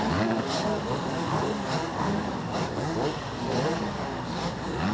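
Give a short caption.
Many motocross bikes' engines running together, idling with throttles blipped over and over, so that pitches rise and fall on top of one another.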